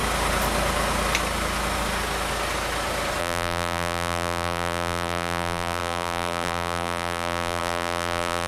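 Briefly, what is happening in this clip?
Iveco Stralis 500's 13-litre six-cylinder diesel idling steadily.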